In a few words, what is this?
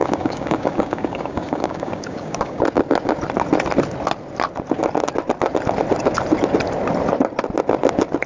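chewing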